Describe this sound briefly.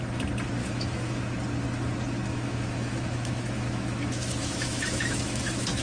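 Korean pancake (buchimgae) batter sizzling as it fries in a nonstick frying pan.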